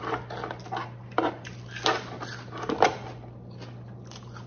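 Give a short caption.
Dungeness crab leg shell being cracked with a metal crab cracker: a run of sharp cracks and clicks with a few louder snaps.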